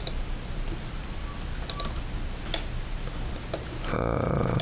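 Scattered single clicks of a computer keyboard and mouse, then a brief loud rattle of rapid clicks lasting under a second about four seconds in.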